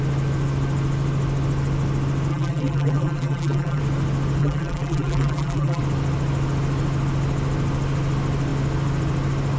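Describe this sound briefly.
Helicopter running steadily: an even engine and rotor drone with a strong, steady low hum that does not change.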